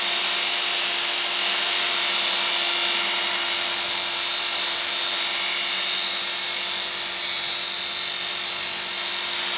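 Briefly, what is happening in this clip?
Work Sharp Ken Onion electric belt sharpener running, its coarsest abrasive belt grinding the steel edge of a machete: a steady motor hum under a hissing grind, raising a burr along the edge.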